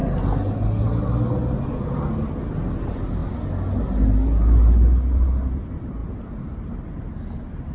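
Road traffic passing: a vehicle engine hums by, loudest about four to six seconds in, then fades to a softer steady background noise.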